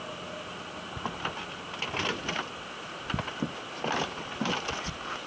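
Plastic water canisters knocking and scraping against each other and the floor as they are shifted about inside a minivan: a scatter of light knocks and clatters, busiest about two seconds in and again around four to five seconds in.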